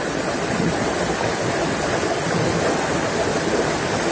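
Shallow rocky river running over stones: a steady rush of flowing water.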